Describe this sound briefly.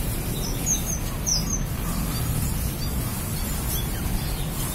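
Small finches, munias, giving short high chirps in scattered bursts.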